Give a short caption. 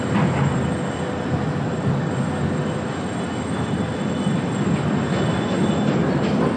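Steady background rumble of distant traffic, with a faint steady hum underneath.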